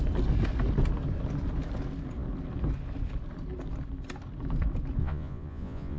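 Wind rumbling on the microphone of an action camera moving along a dirt trail, with scattered clicks and rattles from the ride.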